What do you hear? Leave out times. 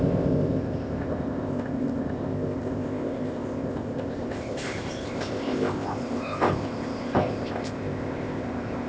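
Mercedes-Benz Citaro G C2 articulated city bus standing with its diesel engine idling in a steady hum.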